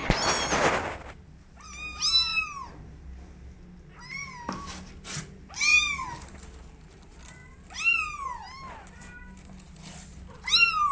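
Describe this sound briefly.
Young kittens meowing over and over.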